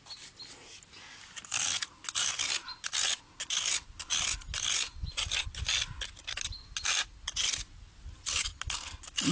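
Metal spoon scraping grit and gravel out of a crack in bedrock, in quick, irregular strokes starting about one and a half seconds in. This is crevicing: cleaning out sediment that may hold trapped gold.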